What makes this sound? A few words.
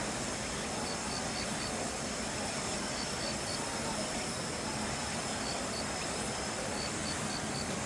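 insect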